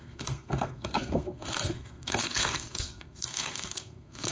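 Trading cards in plastic sleeves and a foil card pack being handled, making an irregular run of short crinkling rustles and clicks.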